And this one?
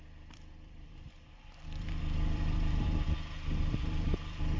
Sound effects > Other mechanisms, engines, machines
clip auto (11)
Auto, Avensis, Toyota